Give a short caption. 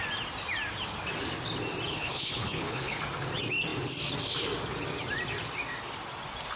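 Birdsong: several small birds chirping and singing in quick, overlapping short high calls over a steady background hiss.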